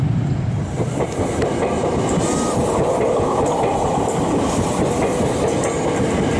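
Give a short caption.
KRL Commuter Line electric train passing close, its wheels clicking over the rail joints in a steady clickety-clack.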